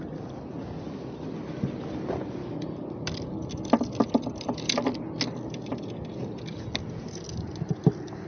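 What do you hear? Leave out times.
A hooked fish splashing at the water's surface in several short surges while it is reeled in on a spinning rod, over a steady low hum.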